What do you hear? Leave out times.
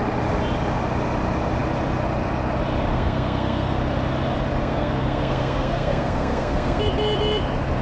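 Dense city road traffic heard from a moving motorbike: a steady engine hum underneath, with short vehicle-horn toots scattered throughout.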